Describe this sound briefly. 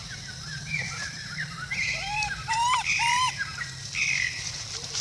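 Short arched coo calls from an infant macaque, coming in quick pairs.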